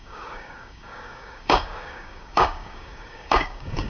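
Dead branch struck down against slate stones to break it for firewood: three sharp cracks about a second apart, then a fainter knock.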